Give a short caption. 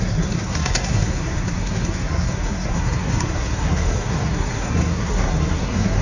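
Steady rumble of wind on the microphone with continuous fine rattling from a rented bicycle being ridden over paving.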